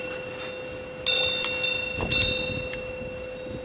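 A small bell, such as a wind chime, ringing faintly: one strike about a second in and a weaker one past the two-second mark, each leaving a clear tone that fades slowly, over the dying ring of an earlier strike.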